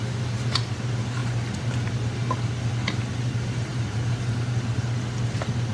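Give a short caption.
Steady hum of a range hood fan, with scattered sharp clicks of a wooden spoon knocking against the metal pan as the oxtail is stirred.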